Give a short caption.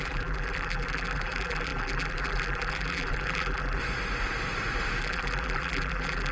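Peugeot Vivacity 50cc scooter, derestricted through its variator and rollers, running steadily at cruising speed, its engine tone mixed with a steady rush of wind and road noise.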